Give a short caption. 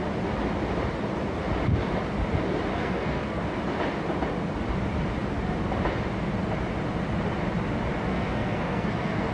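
Electric train passing over rail joints.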